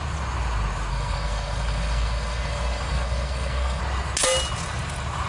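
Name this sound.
pellet impact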